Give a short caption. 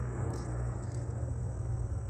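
Crickets trilling steadily over a low background rumble.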